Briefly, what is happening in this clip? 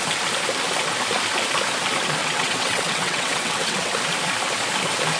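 Water running steadily over rocks, an even trickling rush with no breaks.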